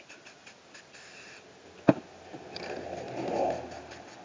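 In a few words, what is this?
spray paint can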